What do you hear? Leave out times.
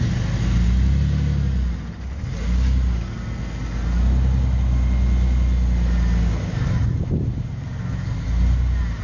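Lifted Ford Ranger's engine working hard as the truck crawls over boulders, surging and easing off as the throttle is fed in and backed out.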